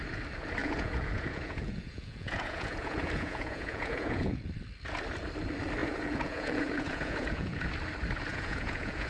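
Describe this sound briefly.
Mountain bike being ridden down a trail.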